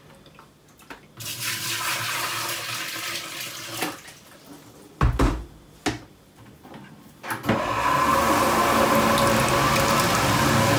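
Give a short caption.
A vintage Hoover single tub washing machine pumping its rinse water out through the outlet spout into a stainless steel sink.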